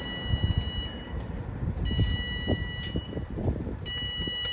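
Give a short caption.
Railway level crossing warning alarm sounding as the barriers lower for an approaching train.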